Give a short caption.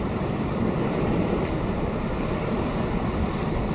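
Ocean surf breaking on a rocky shore.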